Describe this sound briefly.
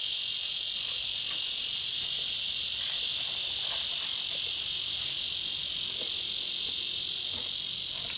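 Steady high-pitched drone of forest insects, crickets or cicadas.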